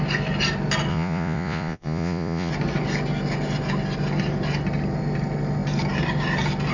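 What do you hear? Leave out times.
Metal spoon stirring a thick yogurt-and-flour soup round a stainless steel pot, scraping steadily with a few sharp clinks against the side, over a steady low hum. The soup is being stirred continuously until it boils to keep it from going lumpy.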